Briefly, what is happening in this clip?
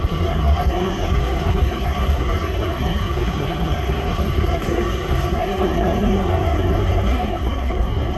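Changi Airport Skytrain, a driverless people mover, heard from inside the car while it runs between terminals: a steady low rumble with a few steady whining tones held through.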